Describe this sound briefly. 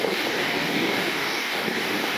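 Steady rushing outdoor background noise with indistinct voices.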